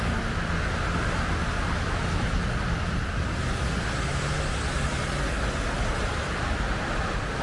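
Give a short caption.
City street traffic: motor vehicle engines running.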